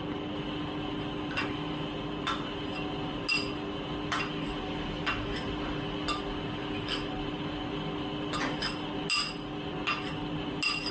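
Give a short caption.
A spoon clinking and tapping against glass bowls as ingredients are scraped out of a small glass bowl into a large glass mixing bowl. There are about a dozen sharp, ringing clinks at irregular intervals.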